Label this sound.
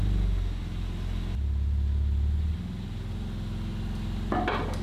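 car engine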